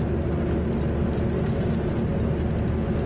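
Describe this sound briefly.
Bus engine and road noise heard inside the passenger cabin while driving.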